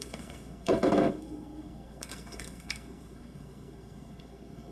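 Metal kitchenware clattering: one loud clatter of several quick knocks about a second in, then a few lighter clinks a second or so later.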